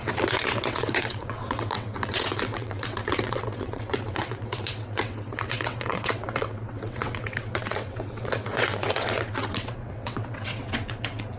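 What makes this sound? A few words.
packaging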